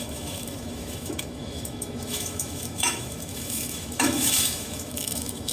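Fine dry vermicelli rustling and crackling faintly as hands press it onto a batter-coated potato-paneer nest in a steel plate, with two sharp clicks against the plate, about two and a half and four seconds in.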